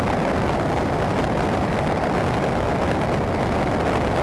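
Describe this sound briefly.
Cessna 172's piston engine and propeller running steadily at cruise power, a loud constant noise with wind rush, heard from inside the cabin.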